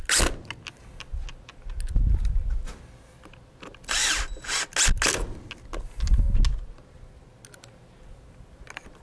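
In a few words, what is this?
cordless drill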